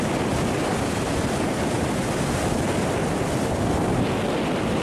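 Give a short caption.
Rough sea surf breaking and washing over the rocks of a breakwater, a steady unbroken rush, with wind buffeting the microphone.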